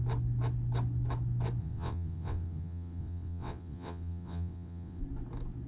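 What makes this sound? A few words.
clicks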